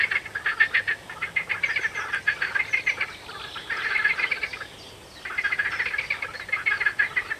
Chemin des Ronferons, Merville-Franceville-Plage, France - Birds and frogs
Birds and frogs during the covid-19 pandemic, Zoom H3VR, Binaural.
Normandie, France métropolitaine, France, April 2020